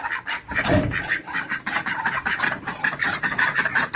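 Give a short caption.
Ducks close by.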